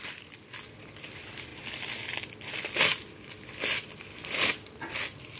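Sheet of tissue paper rustling and crinkling as it is handled, stretched and crumpled, in irregular short bursts.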